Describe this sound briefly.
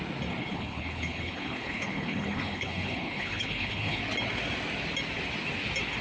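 Road traffic passing close by: vehicle engines rising and falling in pitch as they accelerate past.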